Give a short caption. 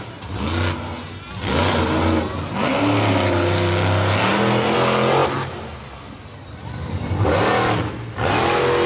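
Monster truck engine revving hard in repeated bursts, its pitch rising and falling.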